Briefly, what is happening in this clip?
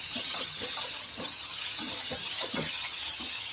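Sliced onions, garlic and chillies sizzling in hot oil in a kadai, with a steady hiss, while a spatula stirs them with irregular scrapes and taps against the pan.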